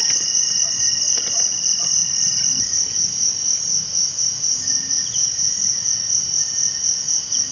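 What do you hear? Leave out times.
Night insects, crickets among them, chirring steadily in fast high pulses.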